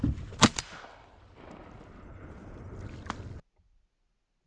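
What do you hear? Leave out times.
A shotgun firing at flying ducks.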